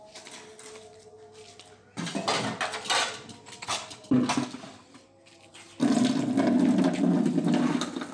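Steel cups and pots clattering as they are handled, with one sharp clank of a vessel set down; then, about five and a half seconds in, water starts running steadily into a container.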